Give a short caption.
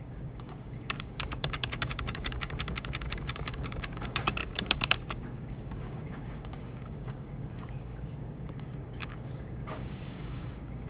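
Typing on a computer keyboard.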